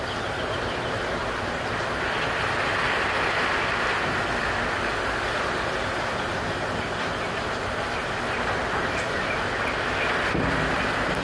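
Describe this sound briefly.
Scotsman ice machine with its control panel open, running with a faint steady noise.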